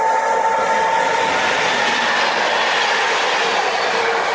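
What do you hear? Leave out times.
Trains passing at a station.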